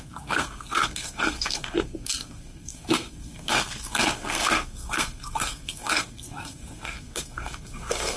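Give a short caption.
Close-miked eating of crunchy snack food: crisp bites and crunching chews in quick, irregular clusters.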